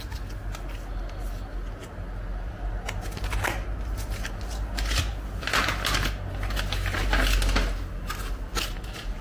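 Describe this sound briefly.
Crinkly plastic food packaging being handled and torn open, with irregular crackling and rustling.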